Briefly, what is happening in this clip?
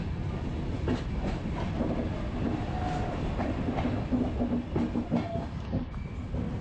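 Indian Railways express passenger train running on the rails, heard from an open coach doorway: a steady rumble of the wheels with rapid, irregular clickety-clack over the rail joints.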